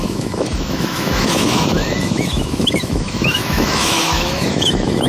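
Road traffic outdoors: vehicles passing by, their noise swelling and fading twice, with a few short high chirps over it.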